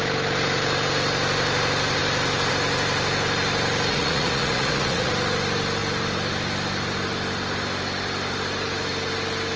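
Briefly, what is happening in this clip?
Engine of a wheeled underground mining drill jumbo running steadily at idle, with a constant low hum and a higher tone that swells and fades at times.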